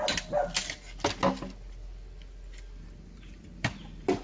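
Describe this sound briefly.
A dog barking.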